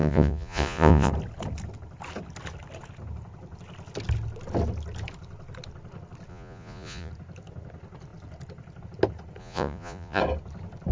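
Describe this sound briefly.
Sea water lapping and slapping against a small outrigger boat's hull in uneven splashes, over a low steady rumble of wind on the microphone.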